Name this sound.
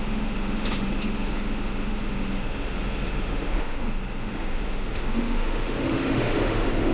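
tractor engine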